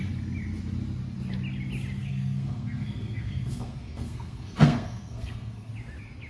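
A single sharp knock about four and a half seconds in, made as something is set down at a wooden shelf, over a steady low hum and scattered faint high chirps.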